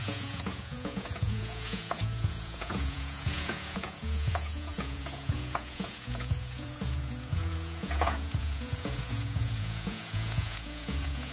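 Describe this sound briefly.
Onion sizzling and frying in a hot pan with soy sauce, wine and vinegar as it is stirred. The utensil clicks against the pan now and then.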